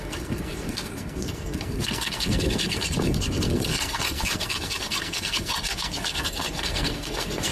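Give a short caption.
A two-handled blade shaving bark and wood off a clamped walking-stick blank in repeated scraping strokes, each a quick run of crackles as the shaving peels off.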